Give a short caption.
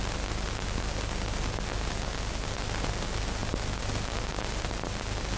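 Steady hiss with a low hum and scattered crackles and pops: the empty soundtrack of an old film, with a few louder clicks.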